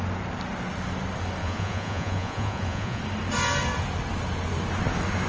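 Steady low machinery hum from the track renewal train, with a short horn toot about three and a half seconds in.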